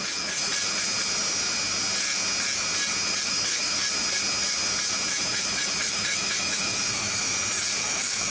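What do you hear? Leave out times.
Small hand-held rotary tool running at high speed with a steady high-pitched whine, its fine bit grinding into a glass tumbler as it engraves.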